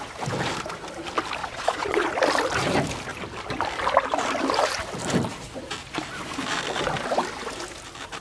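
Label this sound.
bird flock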